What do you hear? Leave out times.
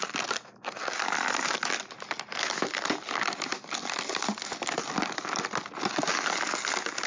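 Toy packaging being opened by hand. A few scattered clicks.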